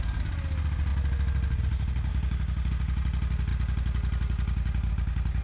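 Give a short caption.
AGCO Allis garden tractor engine running steadily while the tractor tows a fertilizer spreader.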